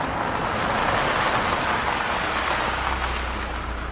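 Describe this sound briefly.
A car driving up and slowing to a stop.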